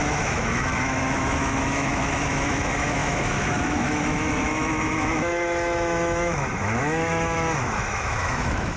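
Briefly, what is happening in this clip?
Go-kart's small engine revving up and down over and over.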